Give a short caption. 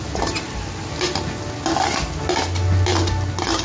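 Steel spoon clinking and scraping against a steel plate and a kadhai, about eight sharp knocks at an uneven pace, as chopped onions are pushed into hot oil. A frying sizzle runs underneath.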